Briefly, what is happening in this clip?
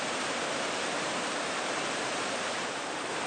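Whitewater river rapids rushing with a steady, loud noise of churning water.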